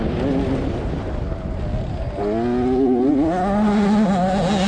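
Motocross bike engine heard from an onboard camera, revving up and down as it rides the dirt track. Its pitch climbs sharply about two and a half seconds in.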